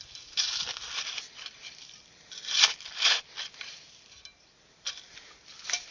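Garden spade digging into gravelly soil: a run of crunching, scraping stabs, the loudest two close together about halfway through, then two more near the end.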